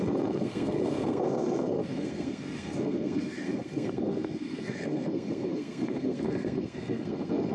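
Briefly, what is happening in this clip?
Steady outdoor rumbling noise.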